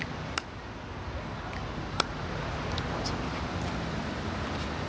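City street ambience: a steady low traffic rumble, with a couple of sharp clicks about half a second and two seconds in.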